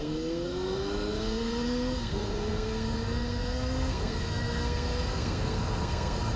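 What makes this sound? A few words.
motorcycle engine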